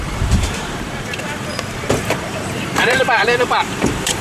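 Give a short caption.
Car traffic noise heard from a car in slow traffic.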